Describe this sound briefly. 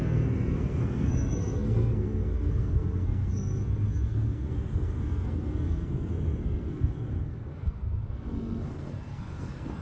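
City bus engine running as the bus pulls in.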